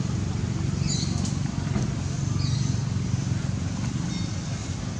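Steady low outdoor rumble, like wind on the microphone or a distant engine, with two short high bird chirps, the first about a second in and the second near the middle.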